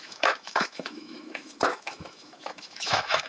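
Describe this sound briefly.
Plastic shrink wrap on cardboard blaster boxes crinkling and tearing as it is stripped off by gloved hands, in a run of irregular sharp crackles and rustles.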